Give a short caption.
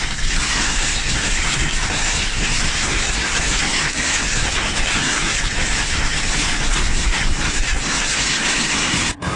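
Heavy rain pouring down on a road, a dense, loud hiss with a ragged, gusty rise and fall.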